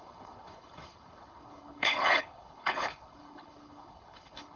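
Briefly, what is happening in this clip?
Hand work on a garden path: scattered scrapes and clicks of a rake dragging bark chippings over soil and paving slabs between timber edging boards.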